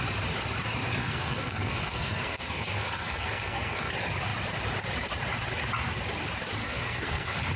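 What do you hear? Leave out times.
Rain and gusty wind of a thunderstorm.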